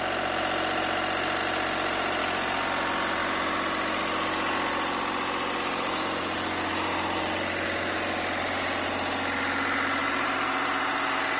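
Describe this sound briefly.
Lister ST3 three-cylinder air-cooled diesel engine running steadily at constant speed, driving its generator.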